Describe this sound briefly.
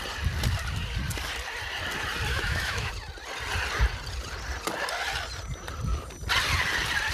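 Electric 1/10-scale RC crawler trucks whining from their motors and geartrains as they crawl over rocks and through shallow creek water, with scattered knocks and splashes.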